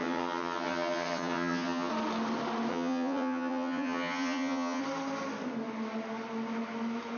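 Several Lamborghini Gallardo V10 engines running at once as the cars drive through a corner and pull away on a race track, their overlapping notes shifting up and down in pitch and getting a little fainter near the end.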